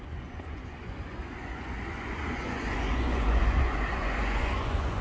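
A road vehicle driving past on the street: its engine and tyre noise grows, is loudest with a deep rumble about three and a half seconds in, then fades away.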